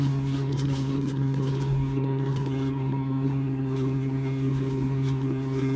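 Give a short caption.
Thin plastic bags rustling and crinkling as they are gathered up and handled, over a steady low engine hum that does not change.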